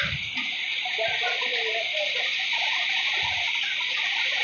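Heavy rain pouring down on grass and a road, a steady hiss with scattered sharp ticks of drops, and a couple of short low thumps.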